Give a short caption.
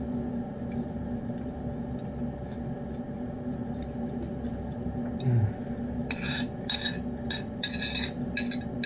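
A spoon clinking and scraping against a ceramic bowl of wet cat food as a cat eats from it, mixed with the cat's licking and chewing.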